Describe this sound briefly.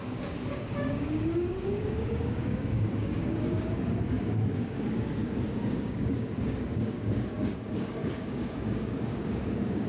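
R46 subway train pulling out of the station.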